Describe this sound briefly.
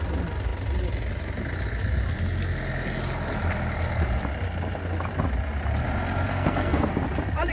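Mahindra Bolero SUV engine running with an uneven low rumble that swells and eases.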